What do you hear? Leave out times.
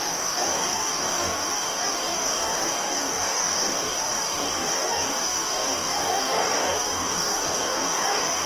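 A steady chorus of crickets trilling.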